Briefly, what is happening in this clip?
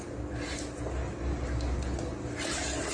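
Silicone spatula stirring thick melted chocolate ganache in an electric rice cooker's pot.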